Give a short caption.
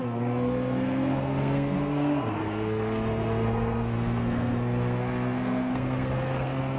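Car engine at wide-open throttle accelerating hard in a roll race.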